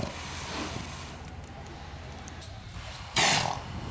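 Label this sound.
seal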